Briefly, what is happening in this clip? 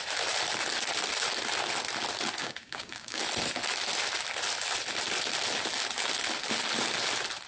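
Plastic packaging of diamond painting drills crinkling continuously as it is handled and packed away.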